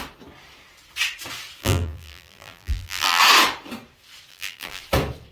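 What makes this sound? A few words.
plastering rule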